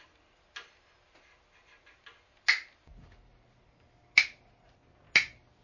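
Sharp snaps from hands working thread on a wooden yarn frame: a faint tick about half a second in, then three loud snaps, the first about two and a half seconds in and the last two about a second apart near the end.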